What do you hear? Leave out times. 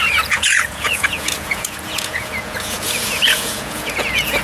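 A flock of young Brahma chickens peeping: many short, high calls, each falling in pitch, overlapping throughout.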